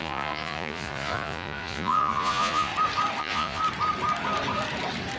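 A bird calling a fast run of about a dozen repeated high notes, starting about two seconds in and lasting under two seconds, over a faint murmur of distant voices.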